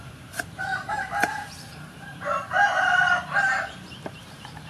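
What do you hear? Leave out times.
Cleaver chopping on a wooden chopping board.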